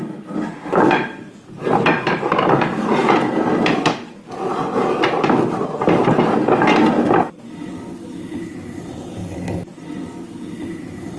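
Wooden strips clattering and knocking as they are set down and shuffled against one another on a plywood table, many quick wooden clicks for about eight seconds. Then a quieter, steady noise follows for about four seconds.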